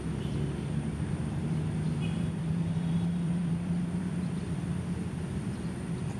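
A motor running with a steady low hum that swells toward the middle and drops off a little shortly before the end, with a few faint short high chirps over it.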